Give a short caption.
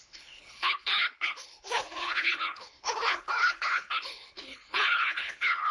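Toddler laughing in repeated high-pitched peals, with short breaks between them.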